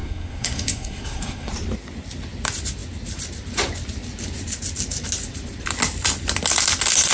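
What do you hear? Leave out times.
Small condiment sachets of eel sauce and powdered pepper being handled, squeezed and torn: scattered light crinkles and clicks.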